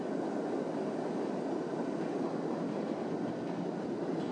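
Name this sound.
subway train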